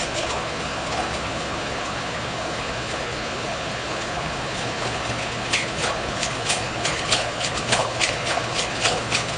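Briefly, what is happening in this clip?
Steady hum of workshop machinery with light metal clinks and knocks as a bearing splitter and transmission shaft are handled and set up on a shop press.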